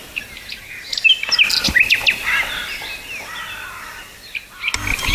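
Songbirds chirping faintly in short, quick notes, busiest a little over a second in, with a low rumble coming up near the end.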